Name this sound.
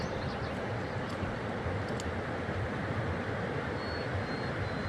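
stream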